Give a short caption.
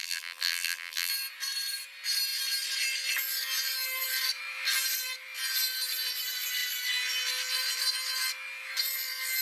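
Hand-held rotary tool running at a steady high whine while its cutting bit grinds into a brass key, with a few short dips as the bit eases off the metal.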